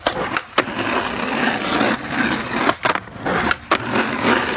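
Skateboard wheels rolling over asphalt with a steady rushing sound, broken by several sharp clacks of the board hitting the ground.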